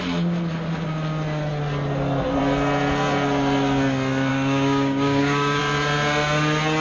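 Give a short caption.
Four-cylinder Mini Stock race car engine at racing speed, heard from inside the cockpit.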